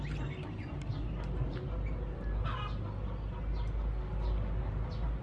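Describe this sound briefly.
Chickens clucking now and then, over small clicks and splashes of mussel shells being handled and pried open in a basin of water.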